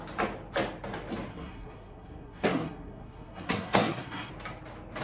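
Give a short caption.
Glassware being handled on a metal lab bench: a small glass beaker and a glass media bottle are picked up and set down, giving a handful of short knocks and clinks.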